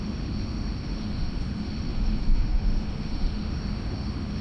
Outside ambience, a truck is running next to the student center. Crickets are chirping
Ewing Township, NJ, USA, 29 September